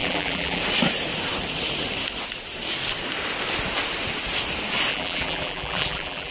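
Night insects, such as crickets, calling in a steady, unbroken high-pitched chorus over a constant rushing hiss, with a few faint clicks.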